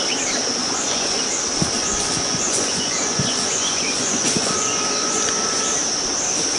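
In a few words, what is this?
insects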